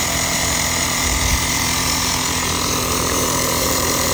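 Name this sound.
air compressor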